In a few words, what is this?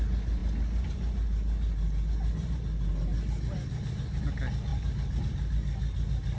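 vehicle engine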